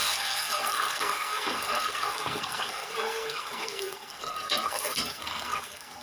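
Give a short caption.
Golgappa puris deep-frying in hot oil in an iron kadhai.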